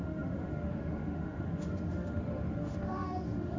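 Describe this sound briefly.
Steady airliner cabin noise in flight: a low roar of the jet engines and airflow with a faint steady hum.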